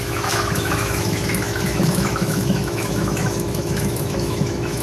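Water bubbling and dripping in a bait bucket of live small fish that has an air line running into it, over a steady hum.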